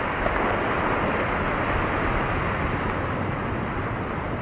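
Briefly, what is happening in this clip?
Small waves washing onto a rocky shore: a steady hiss of surf that eases slightly.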